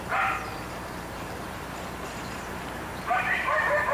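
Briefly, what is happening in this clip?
A dog barking.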